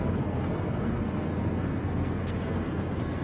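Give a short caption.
Tennis ball struck by rackets in a rally on a hard court.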